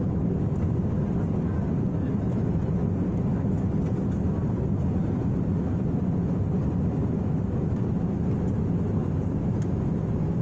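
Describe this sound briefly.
Steady cabin noise of a jet airliner in flight, the engines and rushing air heard from inside the cabin as an even, low-weighted roar that does not change.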